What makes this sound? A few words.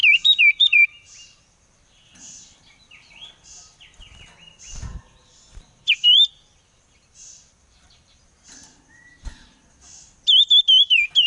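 iora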